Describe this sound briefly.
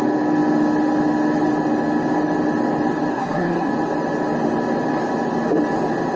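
Steady machinery hum of a large car ferry under way, holding a few fixed tones over an even drone.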